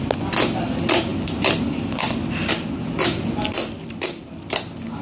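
Slime being worked in the hands, giving a run of sharp clicking pops, about two a second.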